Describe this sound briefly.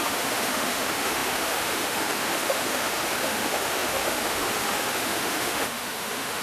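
Steady rush of flowing water, like a stream or small waterfall.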